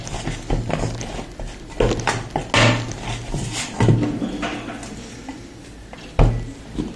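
Hands working atta dough in a stainless steel mixing bowl: irregular soft thuds and knocks of dough and fingers against the metal bowl, the sharpest about two and a half seconds in and another near the end.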